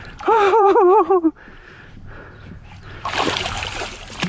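A loud, wavering excited cry lasts about a second early on. From about three seconds in, water splashes and sloshes as a hooked catfish thrashes at the surface beside the kayak.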